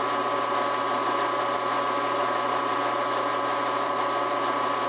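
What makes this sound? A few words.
metal lathe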